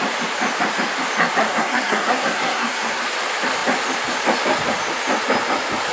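Southern Railway S15 4-6-0 No. 825 working a train, its two-cylinder exhaust beating in a fast, even chuff of several beats a second over a steady rushing background.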